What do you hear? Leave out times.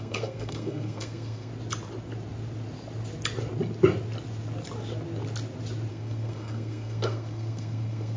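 Close-up mukbang eating sounds: a person chewing a mouthful of rice and catfish curry eaten by hand, with frequent wet lip-smacks and mouth clicks.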